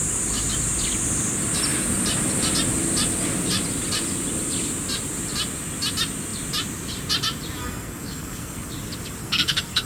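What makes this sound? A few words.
sparrow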